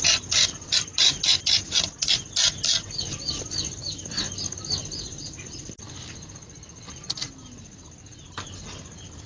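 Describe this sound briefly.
Stone muller rubbed back and forth on a flat stone grinding slab (sil-batta), grinding a wet spice paste.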